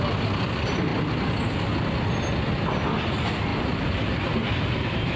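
Mercedes-Benz OH 1626 coach's rear-mounted diesel engine running as the bus drives slowly past and away, over the steady rumble of other heavy vehicles in the queue.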